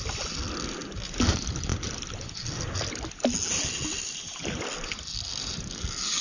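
A hooked fish splashing and thrashing at the water's surface while being played on a spinning rod, a steady rush of water noise with short splashy knocks.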